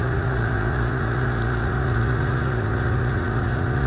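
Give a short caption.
Small outboard motor driving an inflatable boat upstream, running steadily.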